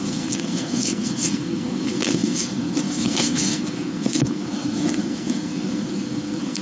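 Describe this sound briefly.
Flesh and Blood trading cards being handled: flipped through in the hand and slid one behind another, with soft rustles and light clicks.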